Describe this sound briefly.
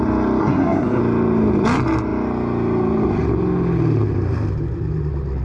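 Dodge Charger Scat Pack's 392 HEMI V8 through a full catback exhaust, revved from idle in about eight quick throttle blips.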